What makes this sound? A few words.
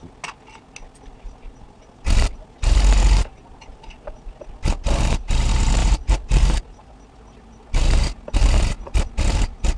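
tufting gun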